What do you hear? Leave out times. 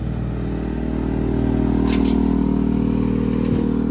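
Bobcat tractor and Woodmaxx wood chipper running steadily.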